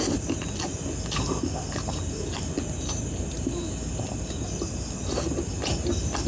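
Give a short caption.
Close-up chewing and wet mouth smacks of someone eating rice and chicken curry by hand, a string of short sharp clicks scattered throughout. Crickets trill steadily in the background.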